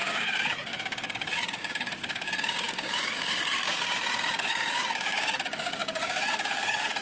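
Electric motor and gear drive of a scale RC truck whining, the pitch rising and falling with the throttle as the truck crawls over rock.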